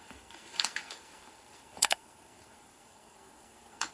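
Metal curtain grommets clicking along a metal curtain rod as curtains are drawn open: a short clatter about a second in, a sharp double click at two seconds, and one more click near the end, over quiet room tone.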